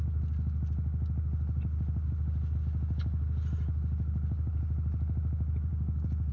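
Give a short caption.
Car engine idling, heard from inside the cabin: a steady low hum with a fast even pulse. A few faint crinkles and clicks of food wrappers sit above it.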